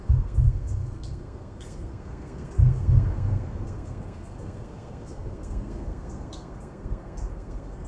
Stalos, Crete, in a concrete tube
some tube coming to the beach...you can hear the main street of the town through it